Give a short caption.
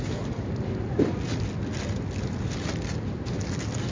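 Steady low background rumble.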